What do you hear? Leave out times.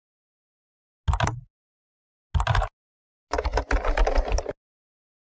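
Bursts of rapid clicking in about seven separate clusters.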